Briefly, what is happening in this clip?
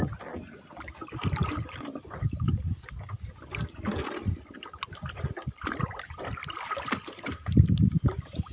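Sea water splashing and sloshing against the side of a small wooden fishing boat, with scattered sharp knocks on the hull, as a fish is hauled up alongside by hand and lifted aboard.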